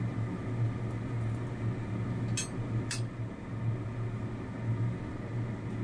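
Steady low mechanical hum, with two sharp metal clinks about half a second apart near the middle as a metal spatula knocks against the stainless steel wok while a fried prawn cracker is lifted out of the oil.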